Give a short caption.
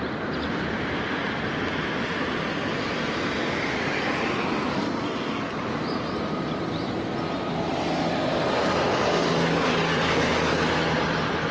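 Road traffic noise: a steady rush of cars passing on a road.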